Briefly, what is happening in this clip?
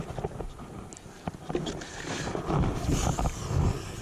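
Wind rumble and handling noise on a body-worn camera, with irregular knocks and scrapes as a bent fishing rod is braced and worked against a boat's rubber gunwale during a fight with a fish.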